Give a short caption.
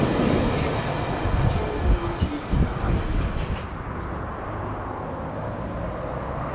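Freight train of tank wagons behind EF210 and EH200 electric locomotives rolling past at close range, steel wheels clattering over the rail joints.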